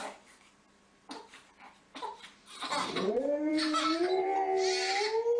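Siberian husky howling: a long howl that starts about two and a half seconds in, rises and climbs in steps, then holds steady. A baby cries along with it, and a few short sounds come before the howl.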